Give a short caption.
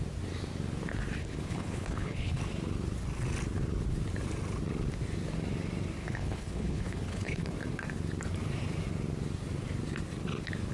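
Domestic cat purring steadily and softly, close to the microphone, with scattered faint clicks.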